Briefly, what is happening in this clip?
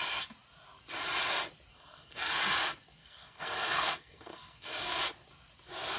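A green rubber balloon being blown up by mouth.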